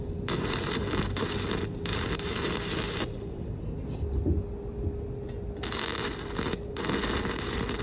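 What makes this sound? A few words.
welding arc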